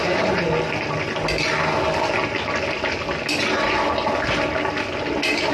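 Chicken curry sizzling on a high flame in a large metal kadhai while a metal ladle stirs it, scraping against the pan about every two seconds. The sizzle is the sauce being cooked down to dry off its water.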